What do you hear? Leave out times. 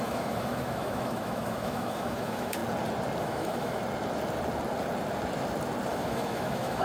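Steady outdoor ambience on a rainy, breezy day.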